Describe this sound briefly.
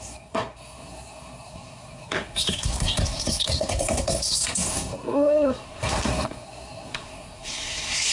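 Kitchen prep sounds: water running and splashing as a whole raw chicken is washed in a stainless steel bowl, with many sharp knocks and clicks of handling throughout.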